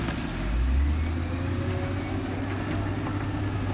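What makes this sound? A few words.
construction machinery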